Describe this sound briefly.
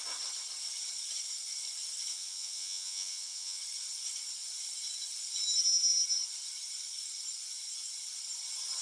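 Steam locomotive sounds from a YouChoos sound decoder in a Hornby Royal Scot model, playing through its small speaker: a steady hiss of steam.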